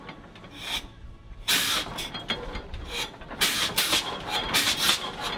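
Hart-Parr 60 tractor's big two-cylinder engine running, with sharp, uneven exhaust pops several times a second that set in about one and a half seconds in after a quieter start.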